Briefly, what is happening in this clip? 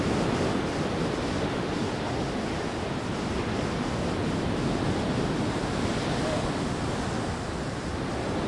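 Ocean surf breaking and washing ashore, a steady rush of waves with wind on the microphone.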